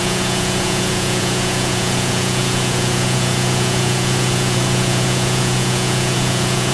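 Steady, even hiss with a constant low electrical hum: the noise floor of an old home videotape recording, with no crowd or game sounds standing out.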